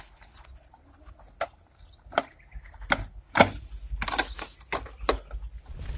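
Irregular clicks and knocks with rustling from a handheld camera being carried while the person holding it walks, and a louder brushing rumble near the end as it pushes through grass. A faint steady high tone sits underneath.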